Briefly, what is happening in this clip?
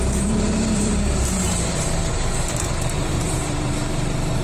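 Alexander Dennis Enviro 350H hybrid bus heard from inside the passenger saloon while running.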